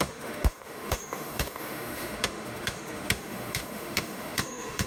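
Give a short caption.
Hand hammer striking red-hot lawnmower-blade steel on a steel block anvil while the spear socket is folded into a cone.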